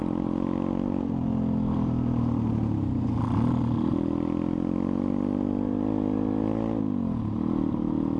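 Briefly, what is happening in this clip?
Pit bike's small single-cylinder four-stroke engine, heard from on the bike while riding. Its pitch climbs under throttle and drops sharply at each gear change, several times over.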